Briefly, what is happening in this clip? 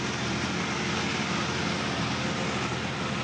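Sonalika DI-50 RX Supreme tractor's diesel engine running steadily under load, heard from the driver's seat, as the tractor works through a muddy paddy field.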